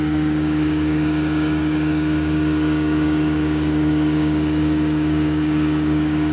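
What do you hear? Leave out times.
Rans S6 microlight's engine and propeller running steadily in level flight, heard from inside the cockpit.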